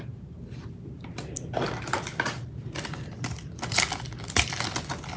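Foil wrapper of a 2019-20 Panini Prizm basketball card pack crinkling as it is handled. It starts about one and a half seconds in, with a few louder crackles toward the end.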